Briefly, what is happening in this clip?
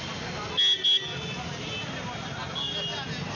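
Busy street crowd chattering, with vehicle horns honking again and again, some short toots and some held longer.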